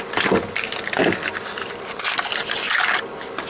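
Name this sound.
cardboard box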